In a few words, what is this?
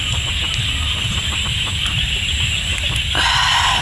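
chicken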